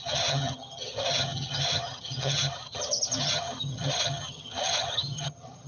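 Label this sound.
plough blade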